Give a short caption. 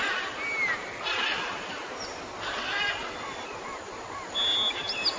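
Birds calling and chirping outdoors.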